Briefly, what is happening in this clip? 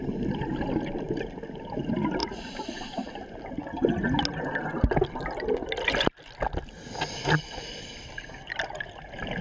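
Scuba diver breathing through a regulator, heard underwater: repeated hissing inhalations alternating with louder bubbling exhalations, over a steady low rush of water.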